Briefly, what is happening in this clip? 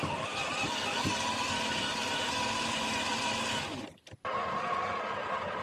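RGT Intruder RC crawler's electric motor and gearbox whining as it drives, the pitch wavering up and down with the throttle.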